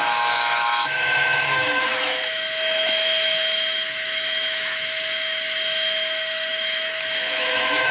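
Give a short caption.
Wood lathe running with a 3/8-inch bowl gouge cutting a spalted beech blank: a rasping hiss of the cut over the steady hum of the motor.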